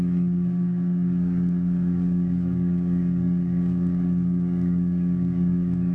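Small river boat's motor running at a steady cruising speed: an even, unchanging drone with a strong low hum.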